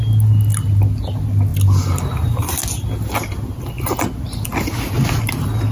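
Close-miked chewing and biting of food picked up by hand, with scattered crunches and small wet mouth clicks and finger-licking smacks.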